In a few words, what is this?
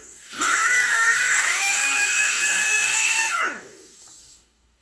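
cut-off tool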